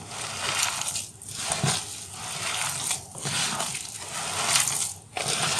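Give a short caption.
A hand kneading and squeezing raw minced mutton mixed with egg, onion paste, chopped tomato and spices in a clear plastic bowl, a chapli kebab mixture being worked together. It goes in repeated strokes.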